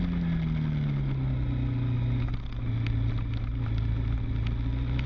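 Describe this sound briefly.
Suzuki TL1000's V-twin engine, close to an onboard camera. The engine note falls as the bike slows for a corner.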